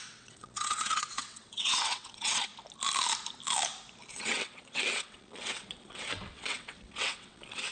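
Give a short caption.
Raw celery stick bitten and chewed close to the microphone.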